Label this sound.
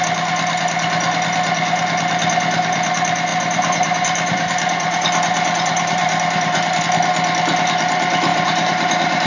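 sewing machine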